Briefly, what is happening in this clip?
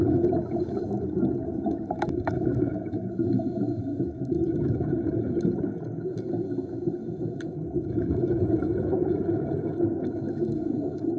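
Underwater ambience through a diving camera's housing: a dense, muffled rush and gurgle of water, with scuba divers' exhaled bubbles.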